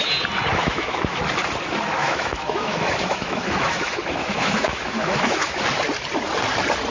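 Floodwater sloshing and splashing irregularly as someone wades through it, with some wind noise on the microphone.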